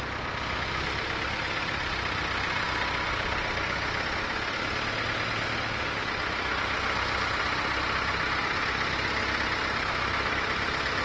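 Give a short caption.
Ford 5600 tractor's three-cylinder diesel engine running steadily as the tractor drives along, growing gradually louder as it comes closer.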